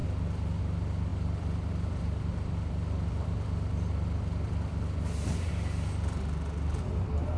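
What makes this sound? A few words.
bus engine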